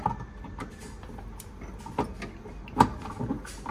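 Scattered light clicks and taps of a screwdriver working at a plastic wiring box for underfloor heating, about half a dozen, the sharpest about three seconds in.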